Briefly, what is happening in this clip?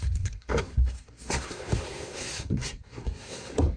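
Clear plastic wrap crinkling and a styrofoam packing insert rubbing and scraping as they are handled, in irregular bursts.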